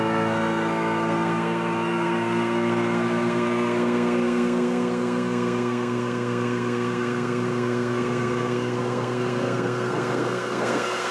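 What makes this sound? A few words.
outboard motor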